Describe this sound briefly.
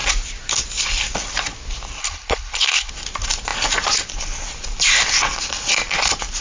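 A paper CD booklet being leafed through and handled close to the microphone: repeated short, irregular rustles and crackles of its pages turning.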